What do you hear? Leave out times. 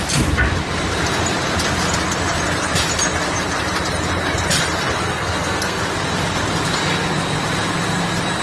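Automatic filling and capping line for viscous liquid running.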